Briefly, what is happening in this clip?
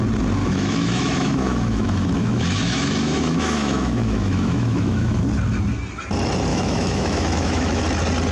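Pickup truck engine revved repeatedly, its pitch climbing and dropping several times.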